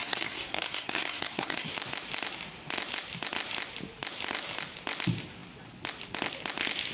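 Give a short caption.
Fireworks going off in a long, dense crackle of rapid pops.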